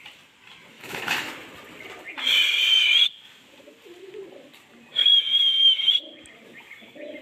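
Indian ringneck parakeet calling: a short harsh squawk about a second in, then two loud, steady high calls of about a second each, with quieter low chatter between them.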